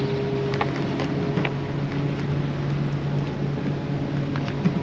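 Fishing reel being wound in against a heavy fish, a steady low hum with a few faint scattered ticks.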